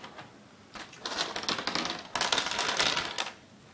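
Rapid crackling rustle of clothes and wicker in a laundry basket being disturbed, starting about a second in and lasting some two and a half seconds.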